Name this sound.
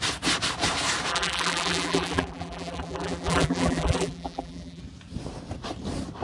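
brush and cloth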